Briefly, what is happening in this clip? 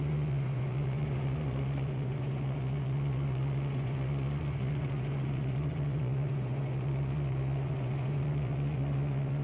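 Helicopter in flight heard from inside the cabin: a loud, steady drone of engine and rotor, with a low throb pulsing underneath.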